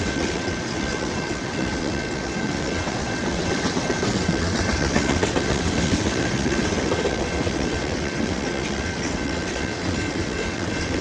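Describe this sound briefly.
A long BNSF freight train of tank cars rolling past at trackside: a steady rumble with rhythmic wheel clatter as the cars pass. A steady high-pitched tone sits over it.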